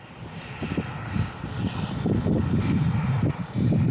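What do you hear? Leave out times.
Single-engine propeller airplane flying low overhead, its engine sound growing louder as it approaches, with uneven low rumbling.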